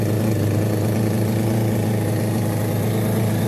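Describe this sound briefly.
Cison FL4-175 four-cylinder flathead model engine running steadily on nitro-methanol fuel with glow plugs, an even, unbroken drone, on its first run.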